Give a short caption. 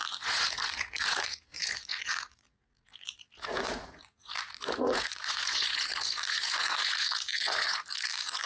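Clear plastic wrapping on watch tins crinkling and crackling as gloved hands handle and unwrap it. It starts as scattered clicks and rustles with one sharp knock.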